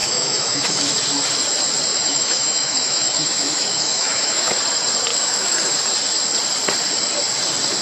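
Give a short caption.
Steady, high-pitched chorus of insects droning without a break, with a few faint clicks over it.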